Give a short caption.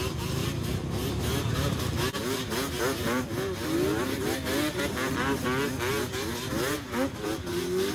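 Several dirt bike and four-wheeler engines revving up and down, overlapping one another throughout.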